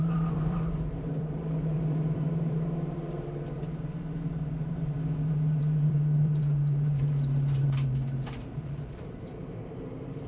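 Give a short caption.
V8 Supercar race car's V8 engine, heard from inside the cabin, pulling hard in long stretches with the note rising and falling through the corners.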